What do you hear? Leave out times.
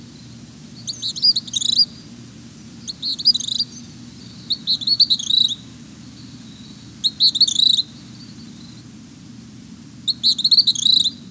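Recorded calls of a gray kingbird.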